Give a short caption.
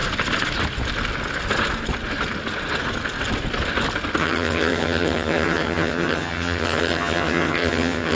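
Action-camera sound of a mountain bike ridden over rough trail: wind rushing over the microphone, with the tyres and bike rattling and knocking throughout.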